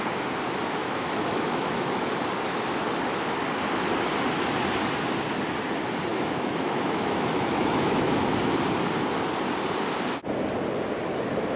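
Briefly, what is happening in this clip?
Small waves washing up and draining back over a sandy beach, a steady wash of surf.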